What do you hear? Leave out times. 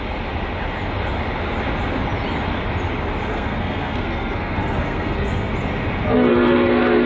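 G-class diesel-electric locomotive G532, running light engine, its engine and wheels running steadily as it approaches and draws away.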